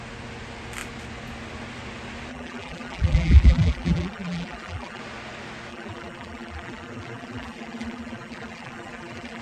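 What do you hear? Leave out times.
Electric fans running with a steady hum and hiss of moving air.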